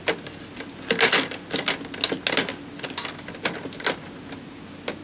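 The plastic screen bezel of a Dell Vostro 3460 laptop being pressed back onto the lid, its clips snapping in as a scatter of sharp, irregular clicks.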